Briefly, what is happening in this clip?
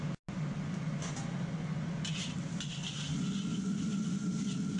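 Steady low rumble of a commercial wok range burner under a carbon-steel wok.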